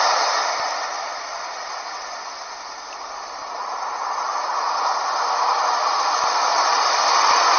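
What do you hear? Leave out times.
Loud steady rushing hiss that swells and fades slowly.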